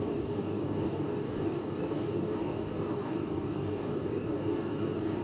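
Steady whirring of a fan running, with a faint low hum.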